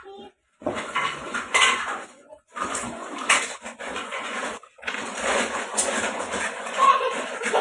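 Clattering and clinking of dishes and cutlery, starting about half a second in and breaking off briefly about four and a half seconds in.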